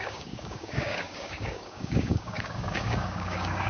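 Bulls moving about, with scattered short knocks and scuffs. A low steady hum comes in about three seconds in.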